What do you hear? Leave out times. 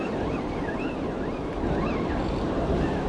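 Ocean surf washing in and out over a sandy beach, a steady rushing wash, with wind buffeting the microphone.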